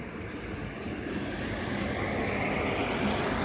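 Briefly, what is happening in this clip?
Freight train of hopper wagons rolling past.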